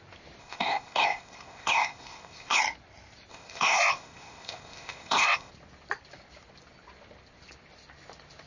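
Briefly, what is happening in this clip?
A person coughing.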